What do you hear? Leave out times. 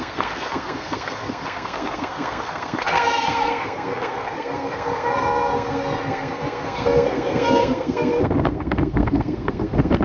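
Passenger train running over the rails with a steady rattle and rumble.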